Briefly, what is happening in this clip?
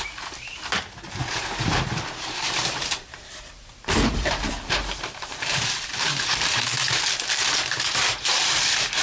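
A long cardboard box being opened and its packing handled: irregular scraping, rustling and knocks.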